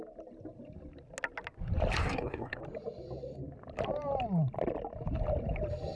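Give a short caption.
Scuba diver breathing through a regulator underwater: repeated bursts of exhaled bubbles rushing past the microphone, with a few brief rising-and-falling tones.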